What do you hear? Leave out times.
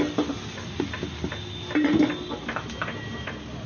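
Steel utensils clinking and knocking against a batter pot and a hot dosa griddle.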